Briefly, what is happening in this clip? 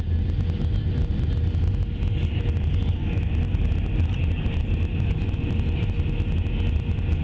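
Steady cabin noise inside an Airbus A320 airliner on approach with flaps extended.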